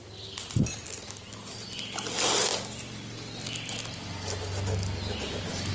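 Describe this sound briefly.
Packing tape and plastic wrap on cardboard boxes being cut open with scissors and a knife: crinkling, tearing and snipping in irregular spells, with sharp clicks and short pauses between.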